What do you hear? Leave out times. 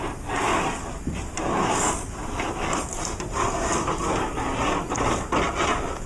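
Light rustling and scattered clicks of handling over a steady faint background hiss.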